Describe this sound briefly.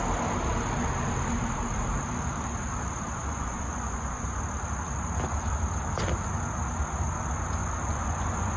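Insects shrilling steadily in one constant high tone, over a low outdoor rumble.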